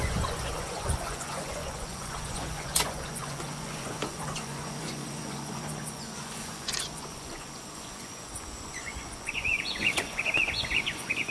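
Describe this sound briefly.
Boat engine running steadily.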